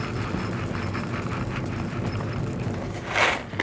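Whole coffee beans pouring from a paper bag into a ceramic cup on a scale: a dense, steady patter of small clicks. Near the end, a short louder rustle.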